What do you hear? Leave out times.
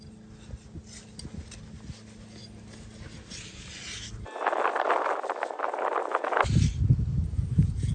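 Sand being dug out of a trench by hand and with a small spade, irregular scrapes, scoops and soft thuds.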